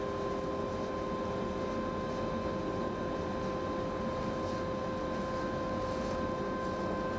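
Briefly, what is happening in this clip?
The cruise ferry Silja Symphony's engines droning as she slowly pulls away: a constant, even hum with several steady tones.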